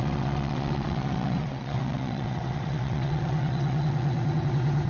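The Detroit diesel engine of a 1992 Pierce Arrow XT pumper fire truck running steadily. Its note dips briefly about two seconds in, then settles back to a steady run.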